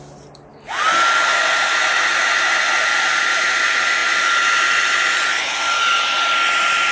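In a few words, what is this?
heat gun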